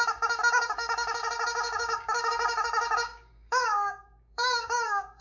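Squeezed rubber chicken toy shrilling: one long, warbling squeal of about three and a half seconds, then several short squawks, each rising and falling in pitch.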